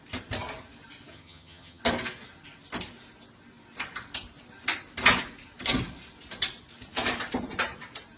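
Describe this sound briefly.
A cat scrabbling and knocking against wooden kitchen cabinet doors and a microwave while it climbs.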